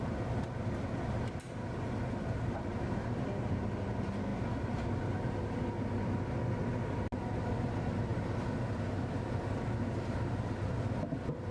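Steady, loud mechanical whirring with a constant hum, from the kitchen's hob or extractor fan, over chicken livers and gizzards cooking in a wok on an induction hob. The sound drops out briefly about seven seconds in.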